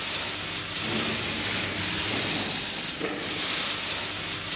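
Steady hiss of a hushed hall full of standing people keeping a minute of silence, with only faint, scattered room sounds.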